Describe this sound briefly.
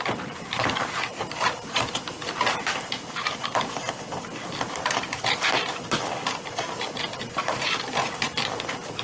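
Burlap and metallic deco-mesh wreath being handled.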